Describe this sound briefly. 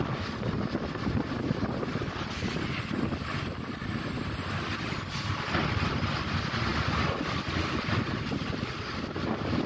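City bus running along the road, heard from inside: steady engine and tyre noise on wet pavement.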